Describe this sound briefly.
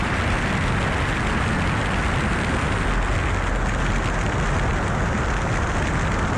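Single-engine light aircraft's engine running, with a steady rush of wind on the wing-mounted camera as the plane rolls along the runway.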